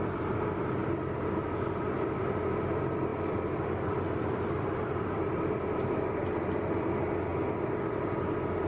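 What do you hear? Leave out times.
Farm tractor's diesel engine running steadily, heard from inside the cab.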